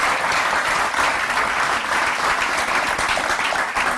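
Studio audience applauding: dense, steady clapping that thins into scattered single claps near the end.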